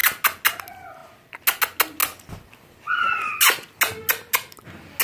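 A baby's brief high coos, one about a second in and a higher one about three seconds in, among runs of sharp clicks, three or four at a time.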